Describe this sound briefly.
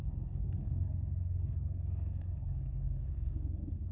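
Muffled low rumble of water heard through a camera held underwater.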